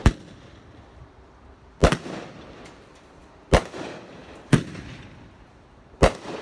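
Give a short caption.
Air Madness 500-gram firework cake firing.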